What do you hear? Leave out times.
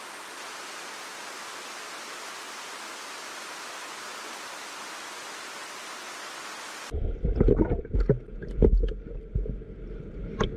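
Salmon in a farm tank churning the water surface at feeding, a steady rushing splash.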